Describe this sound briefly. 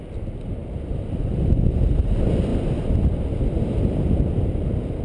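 Wind from the airflow of a tandem paraglider in flight buffeting the harness-mounted camera's microphone: a loud, uneven low rush that rises and falls in gusts.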